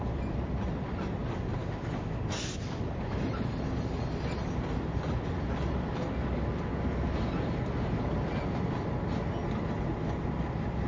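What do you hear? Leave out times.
Diesel-hauled train running on the rails: a steady engine rumble mixed with wheel and rail noise.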